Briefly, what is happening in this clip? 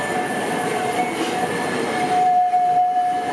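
Toden Arakawa Line tram running slowly over curved street track, its wheels squealing in high steady tones over a rolling rumble.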